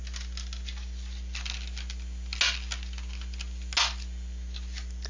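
Clear moulded plastic packaging tray crackling and ticking as earbuds and their cable are worked out of it, with two sharp plastic snaps about two and a half and four seconds in. A steady low hum runs underneath.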